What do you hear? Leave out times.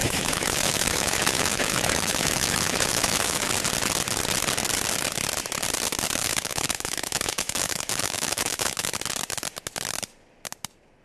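Several small youth firework fountains hissing as they spray sparks.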